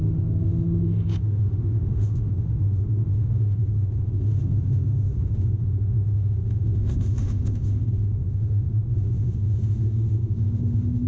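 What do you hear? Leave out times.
BMW straight-six car heard from inside the cabin while driving: a steady low drone of engine and road noise, with the engine note rising in pitch several times as the car accelerates, and a few faint short knocks.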